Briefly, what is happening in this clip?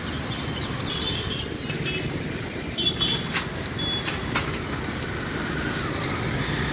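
Mixed road traffic of cars, scooters and motorcycles running steadily across a railway level crossing.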